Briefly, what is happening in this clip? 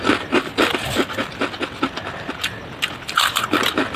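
Close-up crunching of thin, crisp chips being bitten and chewed.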